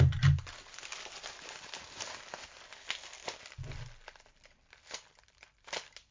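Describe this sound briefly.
Packing material crinkling and tearing as a toy car is unwrapped by hand, with three short, dull thumps.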